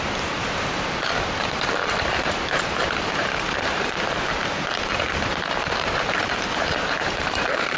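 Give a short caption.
A few sharp clicks as coffee beans drop into a stainless-steel hand coffee grinder.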